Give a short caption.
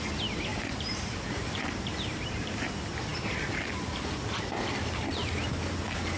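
Outdoor ambience: a steady high-pitched tone over scattered light clicks and taps.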